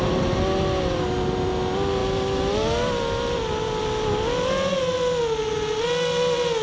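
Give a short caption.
FPV racing quadcopter's motors and propellers whining, heard through its onboard camera, the pitch rising and falling constantly with the throttle.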